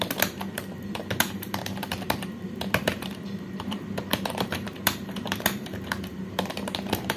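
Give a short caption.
Computer keyboard being typed on quickly and steadily.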